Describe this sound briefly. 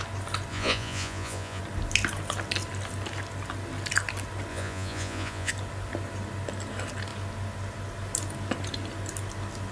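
Close-miked chewing and wet mouth clicks and smacks as fufu dipped in okra stew is eaten with the fingers, over a steady low electrical hum.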